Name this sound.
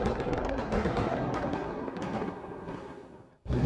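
fireworks sound effect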